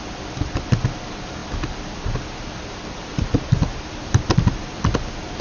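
Computer keyboard being typed on: faint, irregular key clicks that come in quicker bunches in the second half.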